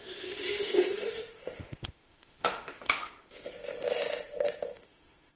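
A lidded plastic food tub being handled: scraping and rubbing as it is picked up, sharp clicks as the snap-on lid comes off, then more scraping as the open tub with a few loose peanuts in it is tilted.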